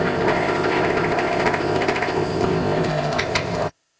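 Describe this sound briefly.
Sharp clicks and scraping from a spring-loaded automatic center punch marking a small metal plate.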